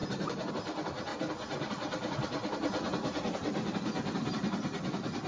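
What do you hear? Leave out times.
Battery-powered Rail King toy train running along its track: a steady whir from its small motor and gears with rapid clicking from the wheels on the rails.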